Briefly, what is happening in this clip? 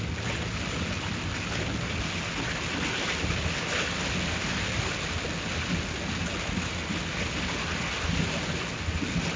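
Heavy downpour: a steady hiss of pouring rain.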